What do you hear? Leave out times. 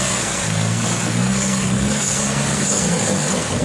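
Toyota Hilux pickup's engine revving up and down under load as its front tyre spins in the river, churning and splashing water while the truck is winched up the bank.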